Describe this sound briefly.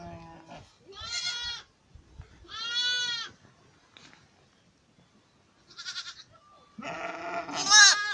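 Young lambs and goat kids bleating over and over in high, wavering calls, in bouts with short quiet gaps between, now and then two calling close together; a few lower calls are mixed in.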